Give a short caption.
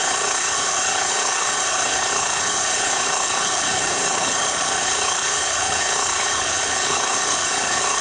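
A motor running steadily in the background, an even mechanical whir and hiss that does not change.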